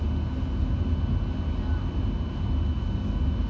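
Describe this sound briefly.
FGC electric commuter train heard from inside the car while running at speed: a steady low rumble of wheels on rail.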